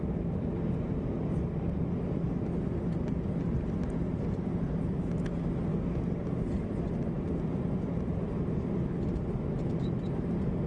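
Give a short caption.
Cabin noise of an Airbus A319 rolling along the runway after touchdown: a steady, even low rumble of the engines and airflow with a constant hum underneath, heard from inside the passenger cabin.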